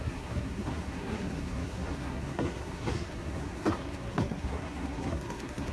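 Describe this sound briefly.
Passenger train coach running on jointed track, heard from an open carriage window.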